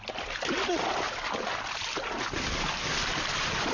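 Water splashing and sloshing as hands grope through a shallow, muddy stream, feeling for fish.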